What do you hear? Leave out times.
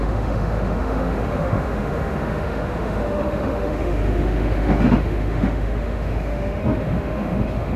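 Kato HD450SEV excavator's diesel engine running steadily.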